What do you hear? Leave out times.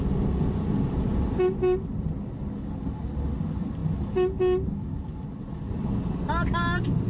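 Steady low drone of a semi-truck's engine and road noise in the cab while driving.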